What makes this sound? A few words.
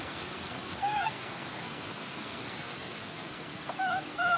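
monkey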